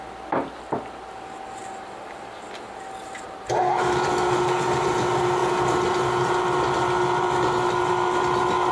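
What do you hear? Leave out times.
Two short clicks.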